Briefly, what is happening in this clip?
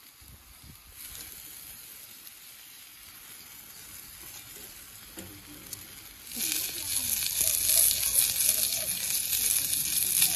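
Food sizzling on a metal grill tray over hot charcoal.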